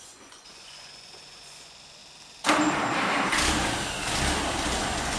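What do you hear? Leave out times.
Rebuilt six-cylinder petrol engine of a 1943 M8 Greyhound armoured car starting out of gear: a few clicks and a faint high whine.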